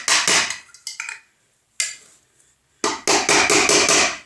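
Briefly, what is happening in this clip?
Screwdriver and pliers tapping the locknut ring of an MC cable connector tight against a steel outlet box, metal clinking on metal. Scattered single taps come first.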